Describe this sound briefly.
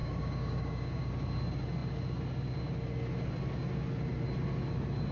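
Metra EMD F40-series diesel locomotive running close by at the station platform, a loud, steady engine drone.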